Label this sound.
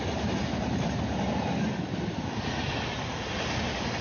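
train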